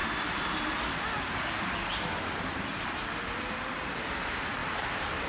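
Steady outdoor city ambience: a constant hum of traffic, with a faint voice in the background.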